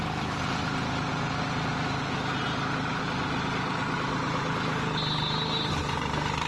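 Two diesel tractor engines, a Powertrac Euro 60 and a Sonalika 35, run steadily under load as the chained tractors pull against each other in a tug of war.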